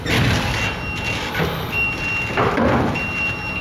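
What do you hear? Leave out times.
Ilmonte motorised telescopic grandstand extending.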